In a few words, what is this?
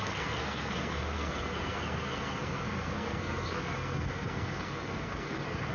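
diesel engine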